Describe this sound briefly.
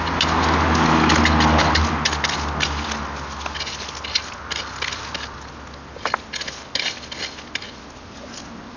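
Hands and a small hand hoe working through dry, crumbly soil to dig out potatoes: faint scattered crackles, scrapes and small clicks, at irregular intervals, as earth and clods are raked and broken up.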